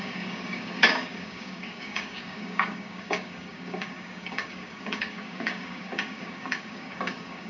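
Footsteps of shoes on a polished wooden dance floor, about two steps a second, the first one louder. A steady low hum runs underneath.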